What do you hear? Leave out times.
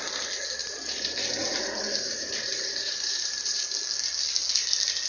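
Heavy rain falling steadily.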